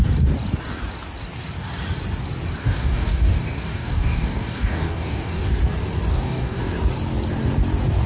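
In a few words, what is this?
insects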